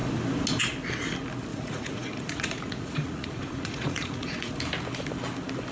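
Close eating sounds: lip smacks and sucking sauce off fingers, with scattered small sharp clicks, the loudest about half a second in, over a faint steady hum.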